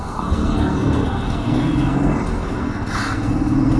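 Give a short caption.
Motorcycle engine running in city traffic.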